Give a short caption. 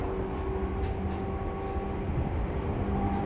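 Seibu 2000 series electric train running, heard from inside the car over the line breaker. Steady motor and gear tones slowly rise in pitch over a constant rumble of running noise.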